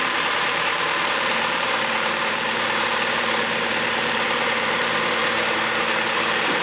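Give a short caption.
John Deere 310E loader backhoe's four-cylinder diesel engine running as the machine drives.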